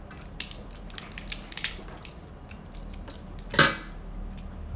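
Cooked king crab shell crackling and snapping as it is cut with kitchen scissors and broken apart by hand. A run of sharp cracks comes in the first two seconds, then one short, louder snap nearly four seconds in.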